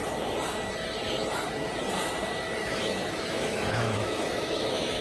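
Oneisall pet grooming vacuum running steadily, its suction motor drawing loose fur through the brush head and hose as it is passed over a dog's coat. The sound is a steady rushing whir with a thin constant whine.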